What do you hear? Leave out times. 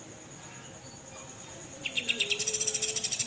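Cucak jenggot (grey-cheeked bulbul) giving its harsh buzzing 'besetan' rattle.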